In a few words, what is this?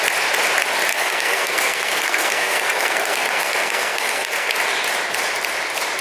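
applause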